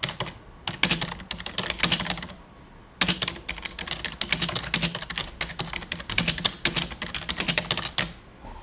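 Rapid typing on a computer keyboard: a fast run of key clicks that pauses briefly about two and a half seconds in, then stops about a second before the end.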